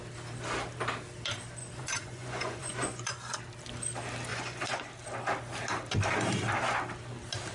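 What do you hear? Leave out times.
Metal ladle clinking and scraping against a ceramic slow-cooker crock while scooping out cooking juice.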